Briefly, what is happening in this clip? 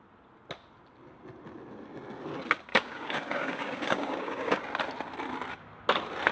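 Skateboard wheels rolling over concrete.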